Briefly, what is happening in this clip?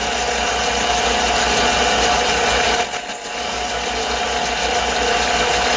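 Taig mini lathe running steadily while a cutter in the tailstock drill chuck bores into a spinning cast-iron workpiece.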